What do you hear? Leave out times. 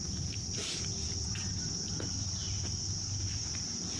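Steady high-pitched insect chorus, with scattered light clicks and rustles as a wire-mesh minnow trap and its cord are handled.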